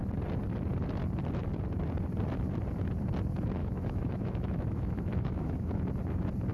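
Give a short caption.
Motorboat running fast across a lake: a steady rush of wind on the microphone and hull spray over the engine's low hum.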